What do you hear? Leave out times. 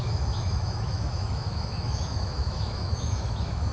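Steady insect chorus, a high pulsing buzz, over a low rumble.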